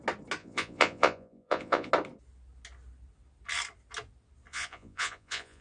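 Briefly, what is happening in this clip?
Ratchet spanner clicking in short, irregular runs as nuts are tightened to draw the engine up onto the gearbox bellhousing.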